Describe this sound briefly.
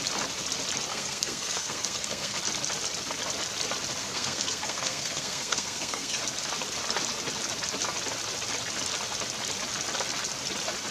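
Light rain falling on pine trees and the needle-covered forest floor: a steady hiss of many small drop ticks.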